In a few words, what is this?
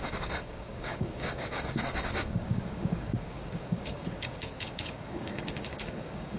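paintbrush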